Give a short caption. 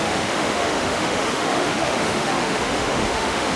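Steady, loud rush of churning white water on an artificial whitewater rafting course.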